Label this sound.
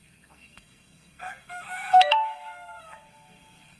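rooster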